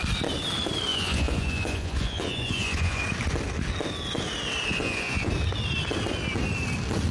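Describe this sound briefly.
Fireworks display.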